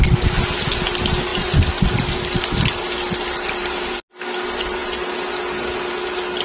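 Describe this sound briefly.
Dulong-and-egg fritters shallow-frying in canola oil in a nonstick pan: steady sizzling with many small crackles.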